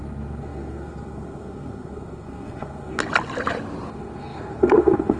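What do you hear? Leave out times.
Handling noises in a plastic fishing kayak while a caught perch is unhooked: scattered knocks and clicks of gear against the hull, with water sloshing.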